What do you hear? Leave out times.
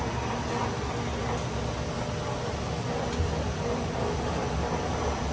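Industrial machinery running: a steady mechanical drone with a low rumble and a few faint constant tones.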